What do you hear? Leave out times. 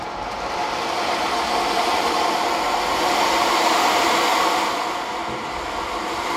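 Ocean drum.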